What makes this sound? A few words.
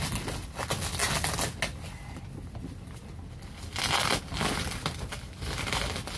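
bubble wrap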